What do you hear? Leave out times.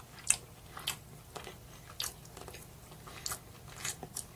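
A person chewing and biting into a roast chicken thigh: faint, irregular mouth clicks scattered throughout.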